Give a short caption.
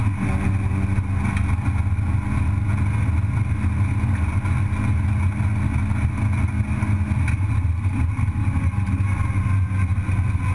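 Race car's engine heard from inside the cockpit, running hard at high revs with its note holding nearly steady and shifting slightly in pitch.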